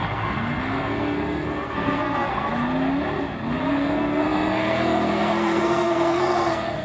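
Drift car engines revving up and down again and again as two cars slide in tandem, their rising and falling pitch over the hiss of skidding tyres.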